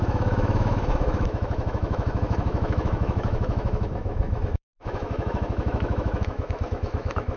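Motorcycle engine running steadily with a clear beat of firing pulses. It is broken by a brief dead-silent gap about four and a half seconds in, and near the end the engine gets quieter as the revs come down.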